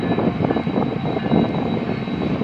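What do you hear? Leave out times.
BNSF freight train's diesel locomotives, including an ex-Santa Fe Warbonnet unit, running past with a steady rumble and clatter.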